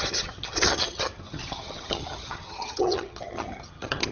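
Close-up eating noises of people eating duck curry and rice by hand: chewing and biting into the meat, with scattered small wet smacks and clicks.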